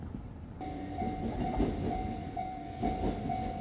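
Railway level-crossing warning bell ringing, a steady repeated ding about twice a second, starting abruptly about a second in: the signal that a train is approaching and the barrier is about to come down.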